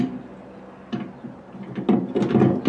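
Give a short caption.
Ford Model A wire-spoke wheel being fitted onto the car's hub by hand: scattered light knocks and clicks.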